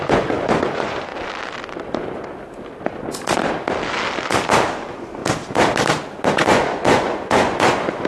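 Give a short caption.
Geisha-Rubro Commander 110-shot compound firework cake firing: a rapid series of sharp shots and aerial bursts, coming in dense runs with a couple of short lulls between sequences.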